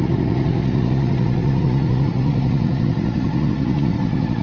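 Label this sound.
motorcycle engine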